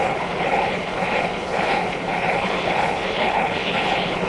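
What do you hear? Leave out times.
Union Pacific steam locomotive working.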